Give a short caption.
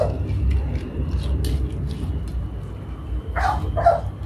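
A small dog barking in short sharp yips, in quick groups of two or three. A steady low rumble runs underneath.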